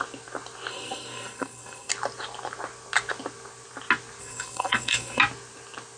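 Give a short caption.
Close-miked chewing of soft ripe banana: moist, squishy mouth sounds, irregular and fairly soft, with a few sharp clicks scattered through.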